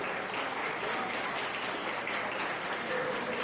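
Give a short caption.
Crowd applauding: a dense, steady patter of many hands clapping, with a few voices mixed in.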